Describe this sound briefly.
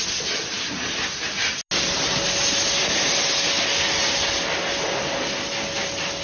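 High-velocity pet grooming dryer blowing air through its hose and nozzle onto a dog's coat: a loud, steady hiss.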